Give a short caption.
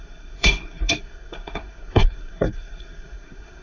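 A hammer strikes a hand impact driver to break loose the tight outer cover screws of a Mikuni watercraft carburetor. It gives a few sharp metallic knocks.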